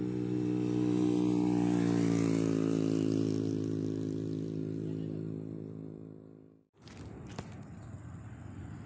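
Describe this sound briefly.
Jet airliner engines as the plane passes low overhead on approach.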